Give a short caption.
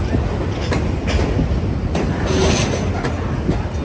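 Autorack freight cars rolling past: a steady low rumble of steel wheels on rail, with irregular clicks and clanks from the wheels and couplers.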